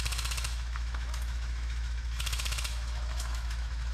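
Airsoft guns firing two short full-auto bursts, about half a second each and two seconds apart, with a few scattered single shots in between, over a steady low rumble.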